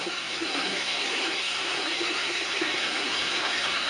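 FDM 3D printer running: a steady fan hiss, with the stepper motors whining in short tones that shift in pitch as the printhead moves.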